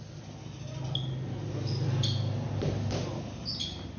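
Boxing gloves smacking into focus mitts: a few sharp punches, the last and loudest near the end. Between them come short high squeaks of sneakers on the gym mat during footwork.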